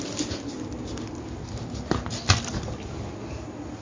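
A handful of sharp clicks and knocks from a metal food bowl standing on a plastic bag on a tiled floor, as two dogs eat fried rice from it. The two loudest knocks come about two and two and a half seconds in.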